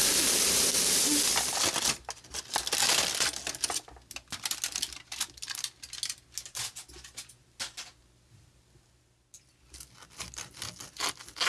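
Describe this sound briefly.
Thick ribeye steaks sizzling steadily on a hot barbecue grill as they cook.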